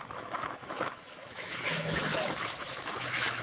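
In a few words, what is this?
aircraft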